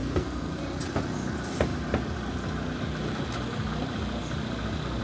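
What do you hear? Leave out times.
Steady low engine and traffic rumble.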